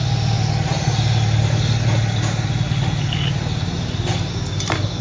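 Steady low engine hum with a rapid, even pulsing, like an idling motor, and one light click about five seconds in.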